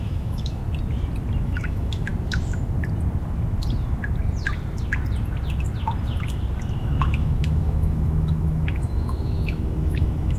free use
tea garden recording H6 Zoom stereo